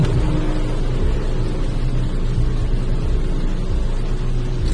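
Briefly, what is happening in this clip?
Automatic car wash machinery running, a steady low rumble and hum heard muffled from inside the car's cabin.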